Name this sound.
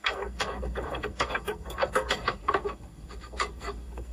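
screws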